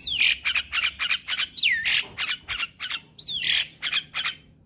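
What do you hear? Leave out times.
Javan myna singing vigorously: fast runs of harsh clicking and squawking notes mixed with short whistles, in long bursts broken by two brief pauses.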